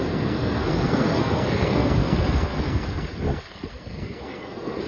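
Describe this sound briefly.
Ocean surf breaking and foamy wash rushing up the sand, with wind noise on the phone's microphone.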